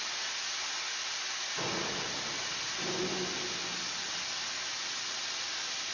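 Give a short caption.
Steady, loud hiss of a CNC beam-cutting machine's torch cutting through a steel beam.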